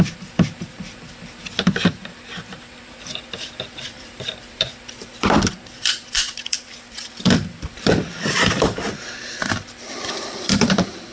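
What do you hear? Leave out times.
Small plastic clicks and scrapes as a hand screwdriver drives screws through a black plastic belt clip into a formed plastic magazine holder.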